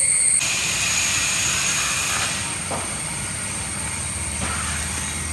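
A shrill insect chorus of several steady high tones stops abruptly about half a second in. It gives way to a steady hiss with a faint high tone running through it.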